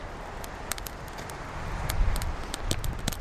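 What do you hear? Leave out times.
Campfire kindling of feather-stick shavings, split wood and dry lichen-covered spruce twigs catching and crackling with many sharp pops.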